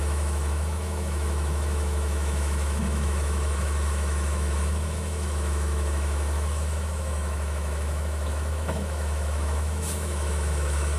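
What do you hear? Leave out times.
Hitachi EX100WD wheeled excavator's diesel engine running steadily while the machine digs, its level rising and dipping a little as the boom, arm and bucket work.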